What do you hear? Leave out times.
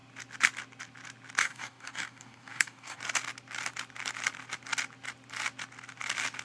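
QiYi Valk 4 M 4x4 speedcube, the stronger-magnet version, being turned by hand.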